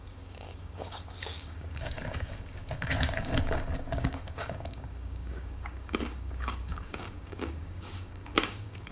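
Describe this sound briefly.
A person chewing and crunching food close to the microphone.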